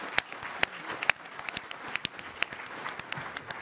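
Audience and panellists applauding: many hands clapping in a dense, steady patter.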